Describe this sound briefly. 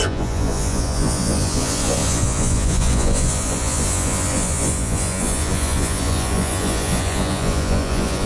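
The 150 Case steam traction engine working under load on the plow.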